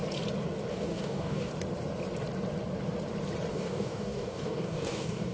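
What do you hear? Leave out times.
Steady low drone of a small wooden boat's motor running, with water washing past the hull and a few faint clicks.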